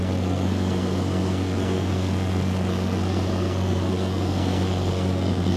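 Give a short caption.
Propeller aircraft's engine and propeller droning steadily in flight.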